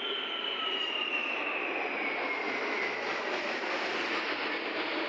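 Large military aircraft flying low overhead: a loud, steady engine roar with a whine that falls in pitch as it passes.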